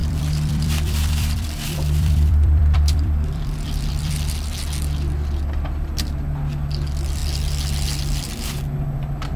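Mini roller blind being drawn down by hand: the fabric rustles and scrapes in several spurts, with a few sharp clicks, over a steady low hum.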